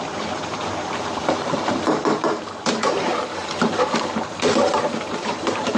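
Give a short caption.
Slotted metal spatula knocking and scraping against a stone-coated wok as mutton and tomato curry is stirred and mashed over high flame.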